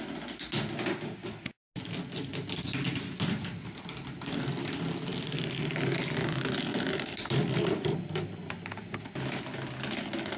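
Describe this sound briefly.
K'nex ball machine running: a dense clicking and rattling of plastic balls and parts moving through the machine. The sound breaks off abruptly several times.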